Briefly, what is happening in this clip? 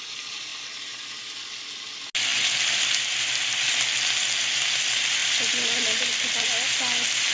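Raw chicken pieces sizzling in hot oil in a nonstick frying pan as they go in and are stirred with a wooden spoon.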